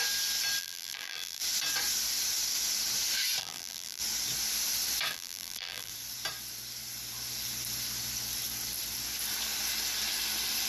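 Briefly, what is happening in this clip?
Pineapple juice sizzling on a hot steel flat-top griddle around slices of SPAM: a steady hiss with frequent sharp crackles.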